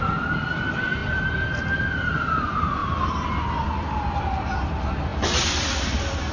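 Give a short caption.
An emergency vehicle siren wailing over steady city traffic rumble. Three slow cycles: each rises quickly, holds high.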